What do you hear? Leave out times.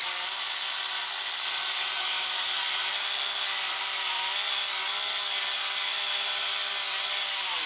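Compact tractor engine running with its rear rotary tiller churning soil, a loud steady mechanical whine over the engine.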